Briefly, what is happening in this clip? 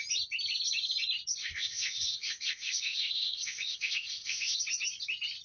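Dense, unbroken chirping and twittering of many small birds from an MP3 bird-call lure played to draw birds onto lime sticks.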